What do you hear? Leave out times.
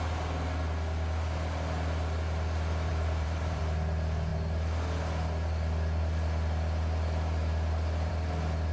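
Alfa Romeo GTV engine running just after start-up, loud and echoing through its exhaust, whose centre silencer has been removed.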